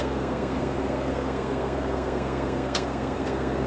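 A steady low machine hum over an even noise, with three faint ticks.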